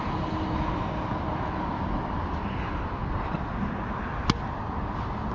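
A tennis ball struck once, a single sharp pop about four and a half seconds in, over a steady background rumble.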